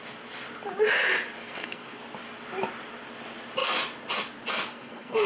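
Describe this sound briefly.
A woman crying: sobbing, wheezy breaths and sniffs.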